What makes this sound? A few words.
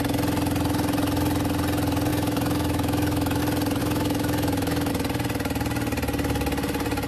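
boat engine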